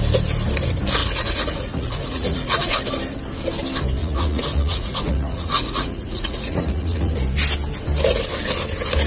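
Hands washing cut pieces of snakehead fish in a bowl of water: irregular soft splashing, with the pieces rubbing and scraping against each other and the bowl. A steady high-pitched tone runs underneath.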